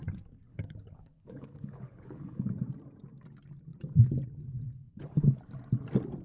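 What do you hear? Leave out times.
Water sloshing and gurgling in uneven surges, heard through an underwater camera just below the surface.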